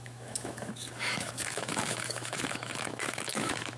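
Plastic pouch of Lotte yogurt jellies crinkling as it is handled and shaken to tip the gummies out into a hand. The crinkling is sparse at first and thickens from about a second in.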